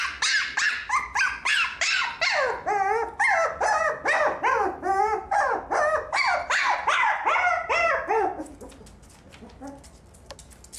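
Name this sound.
dog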